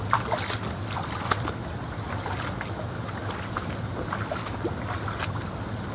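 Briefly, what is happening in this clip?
The North Face Back To Berkeley III hiking boots splashing step by step through a shallow stream, over the steady rush of the flowing water.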